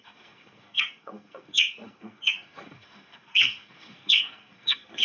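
Otter calling: a series of about eight short, high-pitched squeaking chirps, roughly one every two-thirds of a second.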